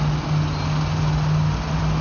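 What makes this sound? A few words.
engine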